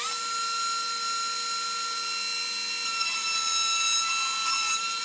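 Table-mounted wood router starting up: its motor whine climbs quickly in pitch to full speed, then runs at a steady high whine while a wooden slat is fed across the bit to cut a 90-degree notch.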